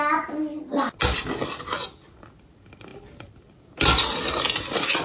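Kitchen dishes and cutlery clattering and scraping in two noisy stretches, about half a second in and again for nearly two seconds from about three and a half seconds in.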